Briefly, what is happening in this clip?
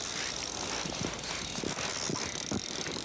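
Fishing reel being cranked to bring in a hooked fish, with scattered irregular clicks.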